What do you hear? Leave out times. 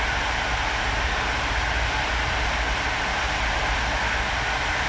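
Steady rumble of an Intercity passenger train running along the track, heard from inside the carriage.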